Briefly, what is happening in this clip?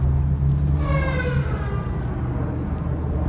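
Steady low rumble of city traffic and vehicle engines.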